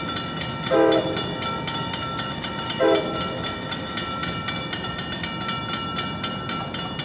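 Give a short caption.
Railroad grade-crossing warning bell ringing rapidly and steadily as the signals activate for an approaching train. Over it the train's horn sounds the crossing signal of four blasts, long, long, short, long. The final blast is the loudest, and the bell stops with it.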